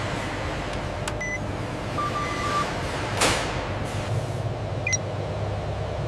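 A handheld barcode scanner beeps three times: a short beep about a second in, a longer lower tone just after it, and another short beep past halfway. Under it runs a steady hum like building ventilation. A sharp whoosh about three seconds in is the loudest sound, and a few light clicks come near the end.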